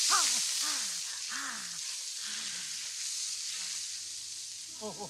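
Loud sizzling hiss of a red-hot, doorknob-scorched hand plunged into snow. It starts suddenly and fades slowly over several seconds, under a man's groans that fall in pitch.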